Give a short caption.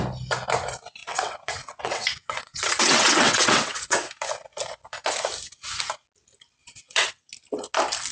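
Plastic water bottle crinkling and crackling as it is handled and squeezed.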